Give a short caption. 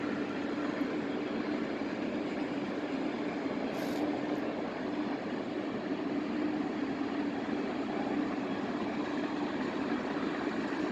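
Freight train of tank cars rolling past, a steady noise of wheels on rail with a constant low hum.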